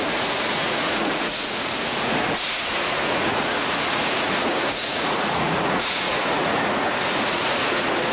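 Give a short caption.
A 6 L PET bottle filling line running: a steady hissing machine noise with frequent short knocks.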